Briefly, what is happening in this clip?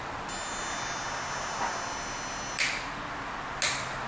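Three sharp, short clicks over quiet room tone.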